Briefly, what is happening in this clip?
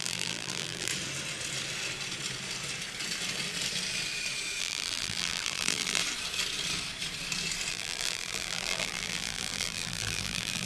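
Battery-powered motorized Thomas TrackMaster toy engine running along plastic track, the steady whir and rattle of its small motor and gears.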